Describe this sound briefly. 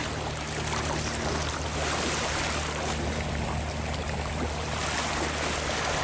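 A boat's engine running steadily with a low hum, under wind and sea noise.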